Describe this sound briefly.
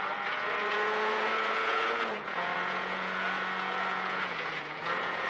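Renault Clio rally car's engine heard from inside the cabin, driven hard at speed. The revs climb repeatedly and drop sharply with each gear change or lift, over a steady rush of tyre and road noise.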